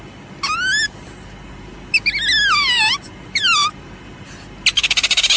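Asian palm civet calling: a short high-pitched call rising in pitch about half a second in, then two calls falling in pitch, one long and one short. Near the end comes a rapid chattering run of pulses, all over a steady background hiss.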